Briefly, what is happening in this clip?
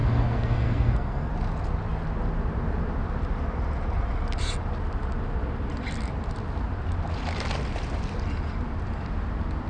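Road traffic passing close by: a vehicle's low engine hum over steady tyre and road noise.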